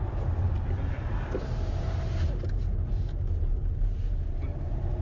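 Steady low rumble of engine and road noise heard from inside a Tata Safari SUV as it drives along a town road.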